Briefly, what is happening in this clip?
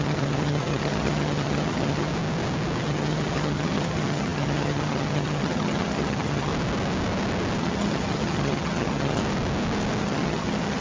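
Small multirotor drone's motors and propellers buzzing loudly, heard through the aircraft's own camera microphone, with a steady hiss. The hum wavers up and down in pitch as the drone descends toward the ground.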